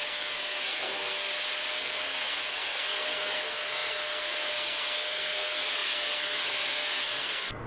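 Shop vacuum running steadily, a rushing of air with a steady whine over it, stopping abruptly near the end.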